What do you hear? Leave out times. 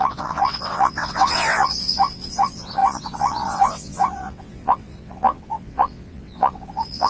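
White-breasted waterhen calls.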